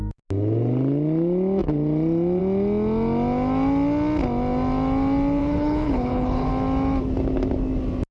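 Car engine accelerating through the gears: the pitch climbs, drops at each of three upshifts about 2, 4½ and 6 seconds in, then holds steady. It starts and cuts off abruptly.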